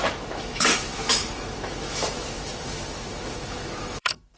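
A few light knocks and clinks, like things being handled on a bar counter, over a steady low room hum. Near the end there are two short clicks and the sound cuts out.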